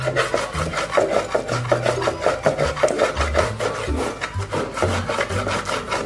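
Pestle grinding chilies, salt and shrimp paste against a shallow cobek mortar into sambal terasi: fast, even, gritty rubbing strokes, several a second.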